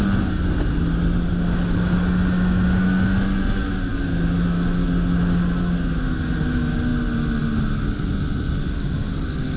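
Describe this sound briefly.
Ski-Doo snowmobile engine running at trail speed, its note steady but shifting up and down a little with the throttle, over a constant noisy rush of riding.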